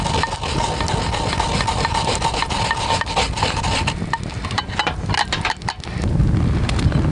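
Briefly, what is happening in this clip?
Fresh wasabi root being rubbed on a metal grater in a stainless bowl, a scratchy rasping.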